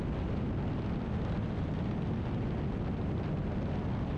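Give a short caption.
Mercury 60R outboard engine running steadily at high speed, its pitch holding level, mixed with wind buffeting the microphone and water rushing past the hull of a small tunnel boat.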